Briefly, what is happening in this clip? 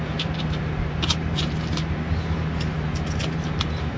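Light clicks and taps of hands handling and fitting the plastic and metal parts of an RC truck chassis, over a steady low hum.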